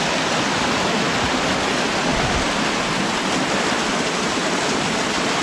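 Water rushing steadily down a waterfall.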